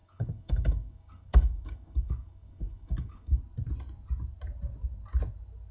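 Computer keyboard being typed on: an uneven run of quick keystrokes, one louder stroke about one and a half seconds in.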